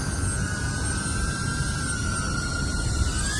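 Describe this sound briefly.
DJI Avata FPV drone's ducted propellers whining steadily as it hovers and creeps in slowly.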